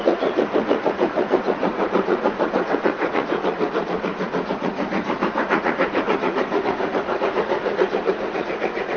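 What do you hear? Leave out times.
Steam locomotive working, its exhaust beating in a rapid, even rhythm with hiss.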